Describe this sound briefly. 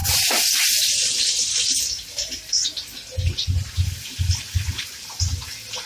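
Chopped onion and garlic going into hot oil in a pan.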